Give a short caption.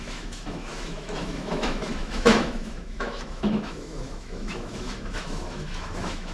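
Occasional knocks and light clatter of items being handled and set down.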